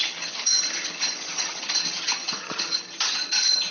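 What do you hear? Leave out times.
Amazon parrot climbing on a hanging metal ring toy, the rings and small bell clinking and rattling throughout. About five short, soft calls from the parrot come between the clinks.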